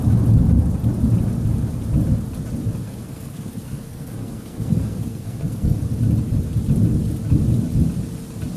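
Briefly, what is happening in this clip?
Thunder rumbling over steady rain.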